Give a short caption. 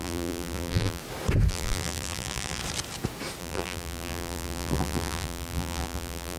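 A paperback book handled close to binaural microphones: paper pages rustling and being turned, with a couple of low bumps.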